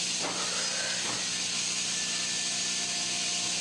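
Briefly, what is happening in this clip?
A cutoff saw cutting peeled logs to length.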